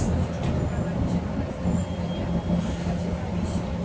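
Interior sound of a Volvo 7000A city bus: its Volvo D7C275 six-cylinder diesel and ZF 5HP592 automatic gearbox running with a steady low drone and a held tone. A brief high hiss comes just after the start.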